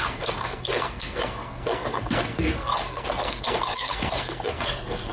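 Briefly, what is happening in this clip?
Close-miked eating: chopsticks clicking against ceramic bowls and plates, with chewing and mouth noises, over a steady low hum.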